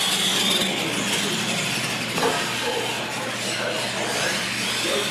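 Radio-controlled monster trucks racing, their motors and geared drivetrains whining high. The whine rises at the start, dips in the middle and climbs again near the end as the truck goes over the ramp.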